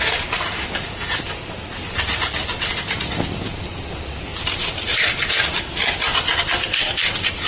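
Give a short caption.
Sharp knife cutting through a crisp, butter-toasted grilled sandwich: the browned bread crackles and crunches under the blade in several short bouts.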